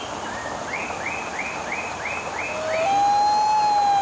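Rushing stream water, a steady hiss, with a bird repeating a short chirping note about three times a second. Near the end a long steady tone comes in and holds.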